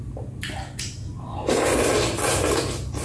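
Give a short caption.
A person slurping bún bò Huế rice noodles.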